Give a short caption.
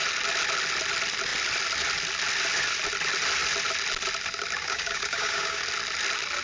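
A fire hose spraying water with a loud, steady hiss, over a fire pump engine running steadily.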